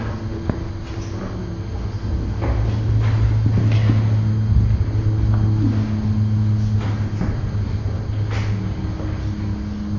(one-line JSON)
{"description": "Meetfactory, and art residency place in Prague, recorded during the performance of Handa Gote troupe.", "latitude": "50.06", "longitude": "14.41", "altitude": "197", "timezone": "Europe/Berlin"}